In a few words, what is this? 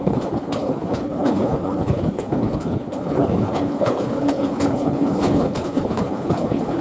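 steam train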